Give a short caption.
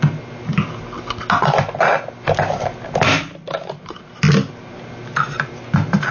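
Irregular clicks, knocks and clatter of vegetable prep: a plastic dicer's lid pressed down to push a carrot through its grid of blades, and a knife cutting a peeled potato on a plastic cutting board.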